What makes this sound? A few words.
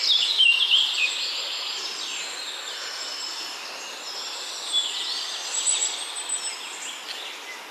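bird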